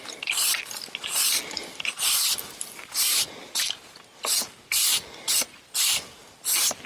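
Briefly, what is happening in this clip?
Push broom sweeping sawdust off a freshly chainsaw-milled slab.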